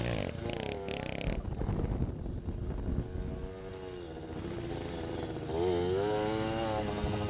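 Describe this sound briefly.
Mini bike engine revving up and down while ridden over a rough dirt trail, its pitch rising and falling with the throttle.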